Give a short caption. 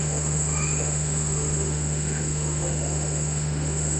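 Insects chirring steadily at one high pitch, over a steady low hum.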